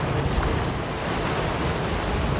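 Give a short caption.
Large ro-ro car ferry passing close by, its engines giving a steady low hum with a higher steady drone above it, over the wash of choppy sea. Wind buffets the microphone now and then.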